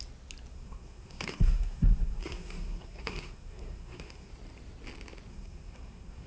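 Someone chewing and crunching a piece of communion bread close to the microphone, with two low thumps about one and a half seconds in and a scatter of small crunches after them.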